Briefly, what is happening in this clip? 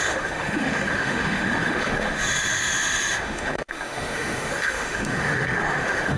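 Underwater ambience from a scuba dive: a steady watery hiss.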